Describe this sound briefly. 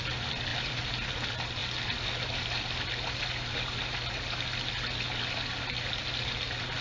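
Water trickling steadily into a backyard koi pond, an even splashing hiss with a low steady hum underneath.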